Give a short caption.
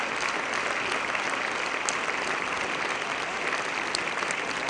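Audience applauding steadily, a dense, even clapping from a large crowd.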